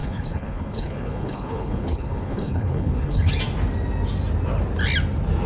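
Cockatiel giving a string of short, high chirps about twice a second, with a few harsher calls mixed in.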